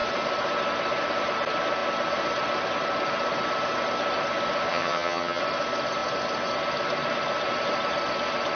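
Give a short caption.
Colchester Master lathe running in gear, its gearing giving a steady whine, while it turns a chainsaw cylinder held in a four-jaw chuck.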